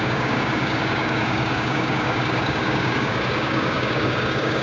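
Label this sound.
bus engine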